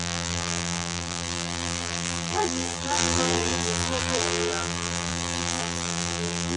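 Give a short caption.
Steady echoing hiss of an indoor swimming-pool hall, water running and lapping in the pool, with faint distant voices.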